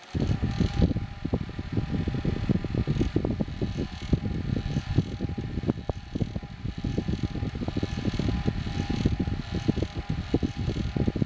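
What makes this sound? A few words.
desk fan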